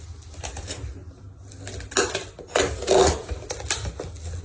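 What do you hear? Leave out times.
Cardboard shipping box being handled and its packing tape cut open with a knife: a string of sharp taps, clicks and scrapes on the cardboard.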